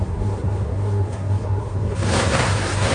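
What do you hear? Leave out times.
Newspaper rustling as it is handled.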